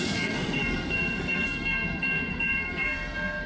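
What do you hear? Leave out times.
Diesel locomotive air horn sounding several notes at once.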